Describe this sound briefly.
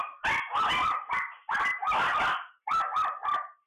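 Dog barking loudly.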